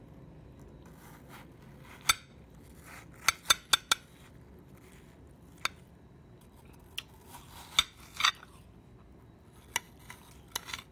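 Metal spoon scooping flesh out of a halved watermelon: irregular sharp clicks and clinks of the spoon, several in quick succession about three seconds in, with short wet scraping sounds in between.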